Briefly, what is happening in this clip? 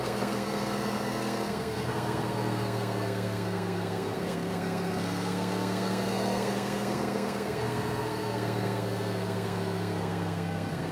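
Yamaha MT-10's crossplane inline-four engine, through an Akrapovič exhaust, under way on the road. Its pitch rises and falls with the throttle and steps down and up at several gear changes.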